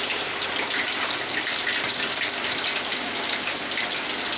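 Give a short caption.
Batter-coated small mairo fish deep-frying in hot oil in an aluminium wok, just turned over. The oil gives a steady sizzle with dense, fine crackling.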